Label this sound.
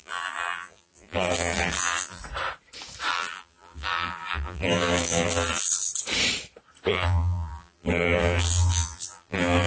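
dog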